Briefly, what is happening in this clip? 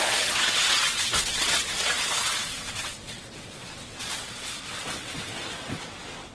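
Plastic wrapping and Bowman Draft jumbo card-pack wrappers crinkling and tearing as a box is unwrapped and packs are ripped open.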